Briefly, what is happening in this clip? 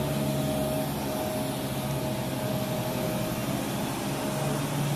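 Kenmore Progressive direct-drive upright vacuum cleaner running steadily while pushed over carpet: a continuous rush of air with a steady whine.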